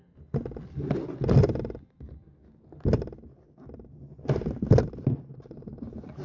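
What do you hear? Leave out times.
A pocket knife slitting the seal of a small cardboard box, with cardboard scraping and rubbing in about five short bursts as the box is cut and handled.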